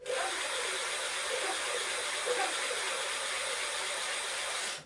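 A steady, loud hiss that starts abruptly and cuts off suddenly after about five seconds.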